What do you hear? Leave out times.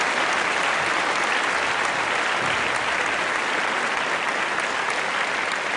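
A crowd applauding: dense, steady clapping that starts abruptly.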